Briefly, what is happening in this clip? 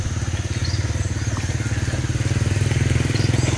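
Tractor engine running with a fast, even pulse, growing steadily louder.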